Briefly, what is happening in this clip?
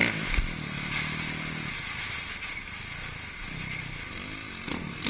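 Suzuki RM-Z450 four-stroke single-cylinder motocross engine revving hard and shifting up, its pitch climbing again and again between spells of backing off, with wind rushing over the helmet camera.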